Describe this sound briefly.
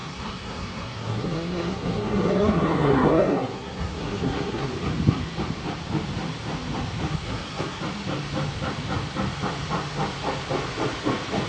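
Steam locomotive 5917, a NSW 59 class 2-8-2, approaching.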